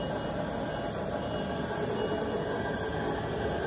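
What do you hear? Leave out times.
Cincinnati universal tool and cutter grinder running steadily, a constant mechanical hum with hiss and no changes.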